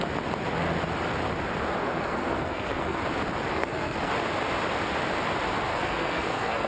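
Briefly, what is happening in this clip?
Steady, loud wind rushing over the camera's microphone during a tandem parachute descent under an open canopy.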